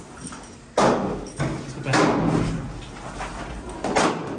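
Gunshots from an indoor shooting range's firing lanes: three sharp cracks about a second or two apart, each with a short echoing tail.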